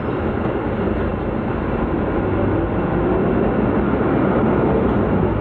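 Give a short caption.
Interior sound of a Volvo B9 Salf city bus on the move: its diesel engine and drivetrain run steadily, the pitch rising and falling as the bus speeds up and slows in traffic, with body rattle and road noise. Passengers talk in the background.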